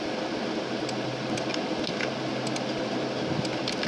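Steady background hiss with a few faint, sharp clicks: one about two seconds in and a small cluster near the end.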